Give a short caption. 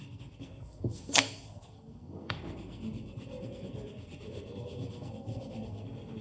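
Crayon rubbing and scratching on paper while colouring in, faint and continuous, with a couple of sharp clicks.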